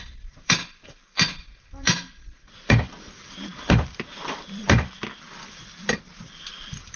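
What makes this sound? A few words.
rock breaking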